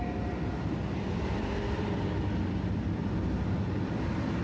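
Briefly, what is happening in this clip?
A loud, steady, deep rumble played through a show's sound system.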